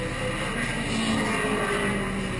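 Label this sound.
race car engine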